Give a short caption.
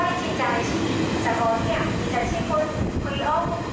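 Locomotive-hauled passenger coaches rolling past a station platform as the train pulls out, with a steady rumble of wheels on the rails. A voice is heard over it.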